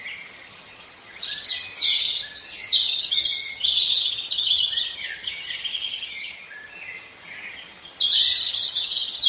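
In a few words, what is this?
songbird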